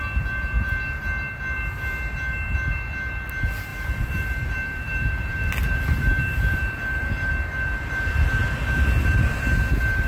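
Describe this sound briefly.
Grade-crossing warning bells ringing steadily with the gates down as a commuter train approaches.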